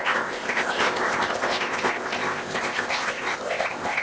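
Audience applauding: the dense, steady clapping of many hands.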